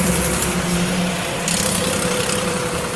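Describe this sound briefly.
Hunter class diesel railcar running: a steady engine drone as it approaches.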